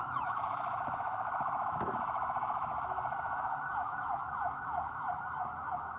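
Ambulance siren passing in the street, cycling very rapidly at first, then switching about three and a half seconds in to a yelp of quick falling sweeps, about three a second.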